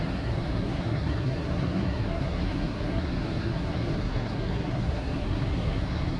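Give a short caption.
Cabin noise inside a Boeing 777-300ER: a steady rumble and hiss with the GE90 turbofans at low power.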